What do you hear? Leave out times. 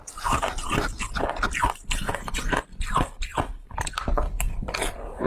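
Refrozen white ice being bitten and chewed: a dense, irregular crunching and crackling, with a metal spoon scraping into the ice now and then.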